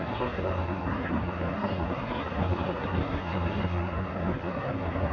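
Steady low rumbling outdoor noise, with a few faint short high chirps about one and a half seconds in.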